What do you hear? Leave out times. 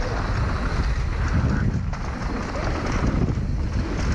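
Wind buffeting a helmet-mounted action camera's microphone at speed on a downhill mountain bike, mixed with tyres rolling over loose dirt and stones and the bike clattering over bumps.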